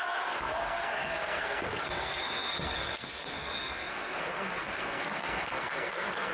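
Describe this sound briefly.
Kendo fencers' kiai shouts and sharp clacks of bamboo shinai and stamping feet on the wooden floor during an exchange of strikes, over a steady crowd murmur.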